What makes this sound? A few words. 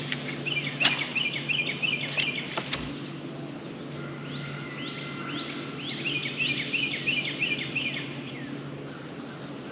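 bird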